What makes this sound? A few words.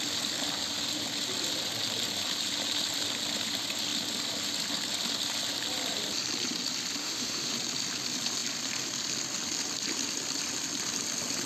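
water feature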